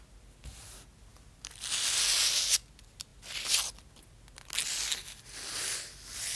Sound effects > Objects / House appliances
Paper Shuffle and Slide noises
Wiping and sliding pieces of paper around on different surfaces and with various speeds. Recorded for infographics with text sliding in and out in grungy style.
up, magazine, paper, rough, newspaper, rip